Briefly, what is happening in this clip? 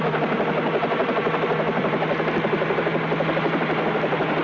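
Bell 47 helicopter's piston engine and rotor running with a rapid, steady chop.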